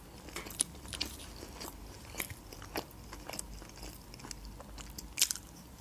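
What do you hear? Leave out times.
A person biting into and chewing a mouthful of baked sushi pizza roll close to a microphone, with irregular sharp clicks from the mouth and food throughout.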